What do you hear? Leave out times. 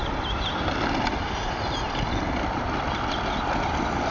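Radio-controlled short-course truck's motor whining up and down with the throttle as it drives over gravel, under loud, steady wind rumble on the microphone.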